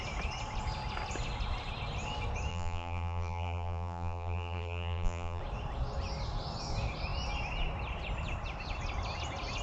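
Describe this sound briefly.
Songbirds singing in a dawn chorus, many short repeated notes, over a steady low background noise, with a wild turkey gobbling.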